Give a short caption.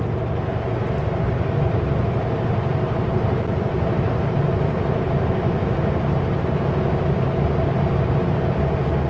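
Kenworth W900L semi-truck's diesel engine running as the truck drives along the highway: a steady rumble with road noise. A faint high whistle rises and holds for long stretches.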